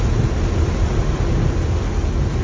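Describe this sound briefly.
Heavy rain pounding on a car's roof and windshield, heard from inside the cabin over a steady low road rumble from wet tyres.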